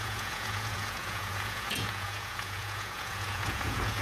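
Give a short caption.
Chopped zucchini, potatoes, carrots and onions sizzling in oil in a stainless steel pot while being stirred.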